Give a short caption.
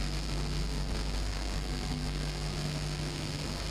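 Low electrical mains hum over a steady hiss.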